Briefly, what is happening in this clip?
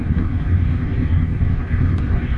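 Motorcycle engine running steadily at low speed, heard from on the bike.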